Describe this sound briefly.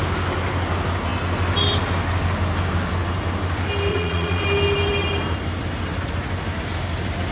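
WDP-4 diesel locomotive's 16-cylinder two-stroke engine working as it pulls a departing passenger train, a steady low drone.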